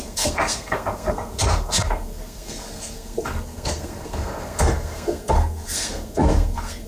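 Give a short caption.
Irregular knocks and clunks of solid wood doors and their hardware being handled, about half a dozen of them standing out.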